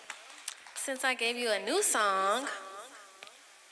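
A woman's voice over a microphone, a few drawn-out vocal sounds between about one and three seconds in, then a quiet stretch near the end.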